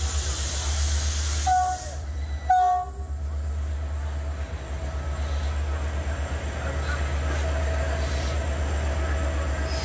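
CFR diesel locomotive arriving at the platform with its engine running as a loud, steady low rumble. It sounds two short horn blasts about one and a half and two and a half seconds in, and a faint wheel squeal comes in later as the train slows.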